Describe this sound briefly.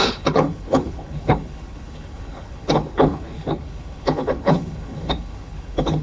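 Irregular clicks, knocks and rubbing from hand tools and parts being handled while a car interior is stripped out.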